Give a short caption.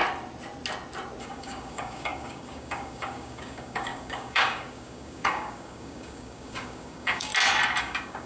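Sharp, irregular metal clicks and clinks as a brass branding-iron head with its steel backing plate is handled on a steel table and small screws are driven in with a screwdriver.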